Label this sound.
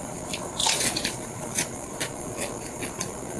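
prawn cracker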